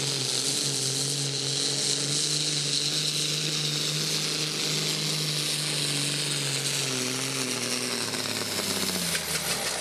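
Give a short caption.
International 1455 XL farm-class pulling tractor's diesel engine running flat out under full load as it drags the weight-transfer sled. Its note holds steady for most of the pull.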